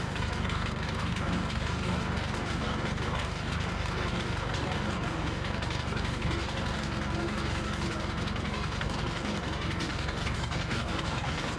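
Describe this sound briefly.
Small tractor engine running steadily at low revs while driving an old Minneapolis Moline sickle bar mower through tall grass, with the mower's rapid mechanical clatter mixed in. The revs are kept low because the mower is old and its belt is worn.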